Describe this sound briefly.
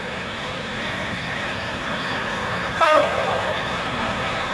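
D832 'Onslaught', a Class 42 Warship diesel-hydraulic locomotive, approaching with a train of coaches, its engines growing steadily louder.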